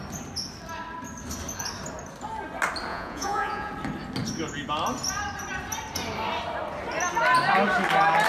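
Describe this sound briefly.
Basketball dribbling and bouncing on a hardwood gym floor during play, with short sharp knocks scattered throughout, over indistinct voices of players and spectators echoing in the gym.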